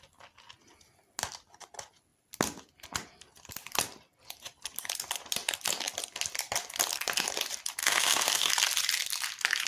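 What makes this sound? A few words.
plastic wrapper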